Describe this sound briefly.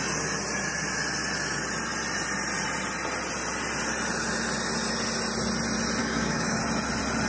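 Mercedes OM926LA 7.2-litre six-cylinder diesel of an Atlas Copco XAHS416MD portable screw air compressor running steadily, a dense mechanical noise with a low hum.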